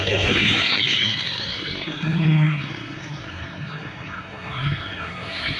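City road traffic: vehicle engines and tyre noise, swelling louder about a second in and again about two and a half seconds in, when a low engine hum comes through.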